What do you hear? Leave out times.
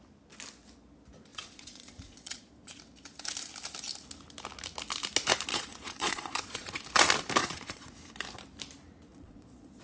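Foil trading-card pack (2020 Panini Mosaic football) being torn open and its wrapper crinkled.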